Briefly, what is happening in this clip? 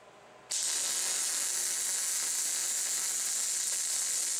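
MIG welding arc on a steel brake caliper bracket.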